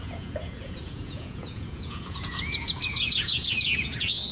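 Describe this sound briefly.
Songbirds chirping and singing, with several fast trills, over a soft background hiss.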